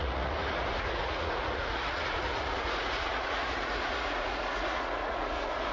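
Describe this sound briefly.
Airbus A350-941 jetliner's Rolls-Royce Trent XWB turbofans running loudly at close range as it comes in to land, with tones that slide down in pitch as it passes.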